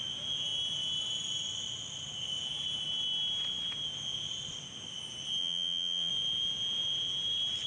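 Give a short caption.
Insects in undergrowth keeping up a steady, high-pitched drone that wavers slightly in strength.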